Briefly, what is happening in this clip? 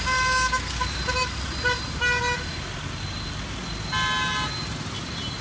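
Road traffic with car horns honking.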